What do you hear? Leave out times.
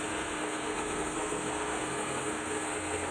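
Large metal-spinning lathe running, its motor giving a steady two-note hum under a continuous rushing noise from the spinning tool rubbing on the rotating sheet-metal blank as it is pressed into shape.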